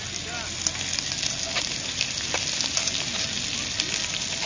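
Sliced sausages, potatoes and onions sizzling as they fry in a pan, stirred with a spoon that clicks and scrapes against the pan now and then.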